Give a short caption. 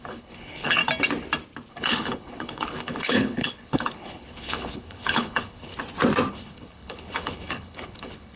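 Steel puller parts clinking and knocking as they are handled and fitted over an outboard gearcase's driveshaft housing.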